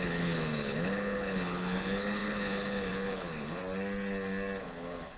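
Small kids' dirt bike engine running at high revs while the rear wheel spins in grass and dirt; its pitch dips sharply twice and recovers, and the engine sound stops near the end.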